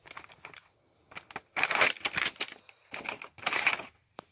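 Crinkling and clicking of plastic and cardboard toy packaging being handled, in about three short spells of rustling.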